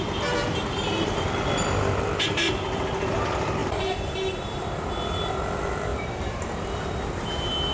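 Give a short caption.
Busy street traffic of auto-rickshaws, motorbikes, buses and cars running steadily, with frequent short high-pitched horn toots sounding throughout.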